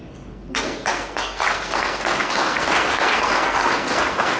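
Audience applause breaking out under a second in and building to dense, steady clapping.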